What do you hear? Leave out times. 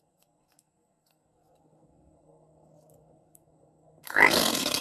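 Hands squeezing and rubbing a liquid-filled rubber balloon, with small squeaks and taps.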